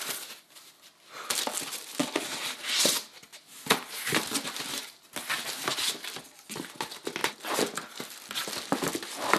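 A cardboard shipping box and its packing being opened and rummaged through: irregular rustling and crinkling.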